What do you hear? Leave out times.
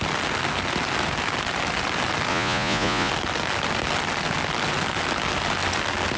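Steady rain falling.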